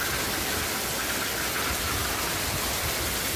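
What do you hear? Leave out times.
Heavy rain pouring steadily onto a street, a dense even hiss of falling water.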